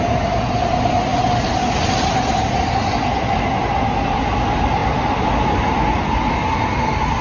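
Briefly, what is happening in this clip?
N700A Shinkansen pulling out and picking up speed, its motor whine rising steadily in pitch over the rumble of the wheels.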